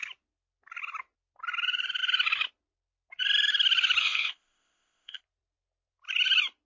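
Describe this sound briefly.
Weasel calling.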